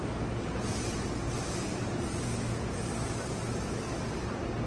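Hankyu electric train moving through the station: a steady low hum, with several short spells of high hiss from the wheels and rails in the first few seconds.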